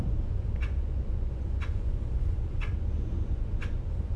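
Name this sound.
ticking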